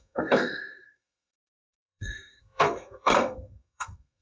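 Hand tools knocking and clinking against the car's sheet-metal cowl as they are handled and set down: about half a dozen separate sharp knocks, a few with a brief metallic ring, the loudest around two and a half seconds in.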